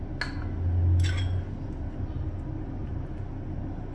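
A metal spoon clicking against dishes as pizza sauce is spooned into bread cups: a sharp click about half a second in, a softer scrape about a second in, and another sharp click near the end, over a steady low hum.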